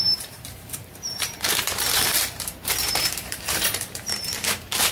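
Clear plastic parts bag crinkling and rustling in the hands as a new circlip is taken out of it, in uneven spells with the loudest about one and a half seconds in and again around three and a half to four and a half seconds in.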